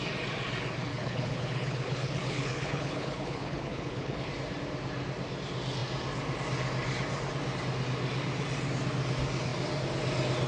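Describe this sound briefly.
Alco diesel locomotive approaching under power.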